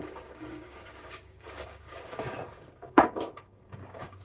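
Frozen fish sticks poured from their carton into an air fryer basket: a scratchy rustle as they slide and tumble in, with one sharp clack about three seconds in.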